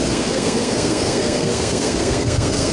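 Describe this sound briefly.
Steady rush of a small river cascade, with low wind rumble on the microphone.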